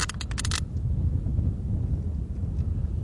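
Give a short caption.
Rubber gas mask being pulled on and its head-harness straps tightened: a brief rustle.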